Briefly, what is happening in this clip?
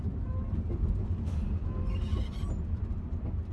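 Inside a moving intercity bus: the engine and road noise make a steady low rumble, with scattered short clicks and knocks from the cabin and a few faint brief tones.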